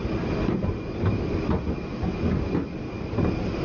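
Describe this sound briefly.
Footsteps and irregular knocks of passengers walking on a jet bridge's floor, over a steady rumble and a steady high-pitched whine.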